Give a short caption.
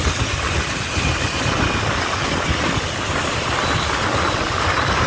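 A motorbike being ridden along a city street: the engine and road noise make a steady low rumble with a hiss above it.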